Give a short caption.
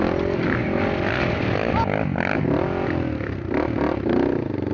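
ATV engine running under throttle on a dirt trail.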